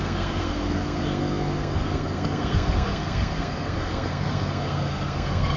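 Outdoor ambience: a steady low hum under a wash of noise, with faint voices.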